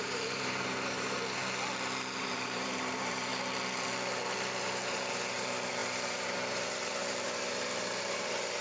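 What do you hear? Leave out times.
Diesel engines of farm tractors at full load pulling a weight-transfer sled. One engine holds a steady, loud drone.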